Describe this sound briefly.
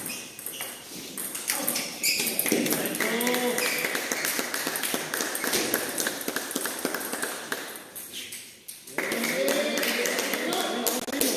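Table tennis balls clicking off paddles and tables in quick rallies across several tables. People are talking in the background, at times louder than the ball strikes.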